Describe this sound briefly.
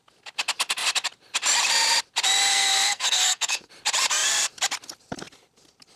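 Power drill turning a tap-size drill bit through a right-angle adapter, run in several short bursts of a whine with pauses between. It is drilling 3.3 mm holes to be tapped for M4 threads.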